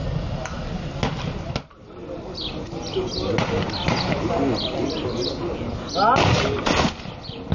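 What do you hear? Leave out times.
Shotguns firing at clay targets.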